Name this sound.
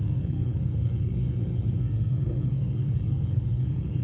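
woodpecker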